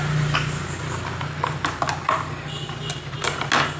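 A sharp click, then a few faint, scattered clicks and light taps of a glass jar and its lid being handled on a tabletop, over a low steady hum.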